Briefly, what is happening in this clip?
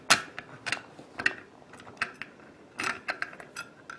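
Small metal parts of a Marlin 39A lever-action .22 clicking and scraping as the lever is fitted and its long screw lined up and started: irregular sharp clicks.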